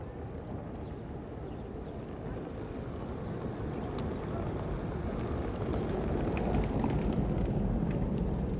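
Engine of a small fishing boat running as it motors in, getting louder about halfway through as it comes closer.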